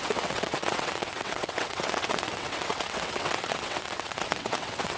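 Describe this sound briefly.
Heavy rain falling on a hunting ground blind's fabric, a dense, steady patter of sharp drop hits.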